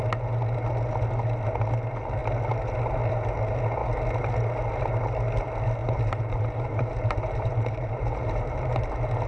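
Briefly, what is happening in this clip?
Steady low rumble of a moving bicycle, picked up by a handlebar-mounted GoPro Hero 4: wind on the camera and tyre and road vibration through the bars. Small clicks and rattles from bumps in the path are scattered throughout.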